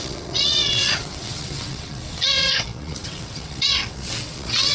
Sound effects > Animals
This is my cat meowing She is elderly and is greeting me as I arive home
meow, cat, purr, feline, greeting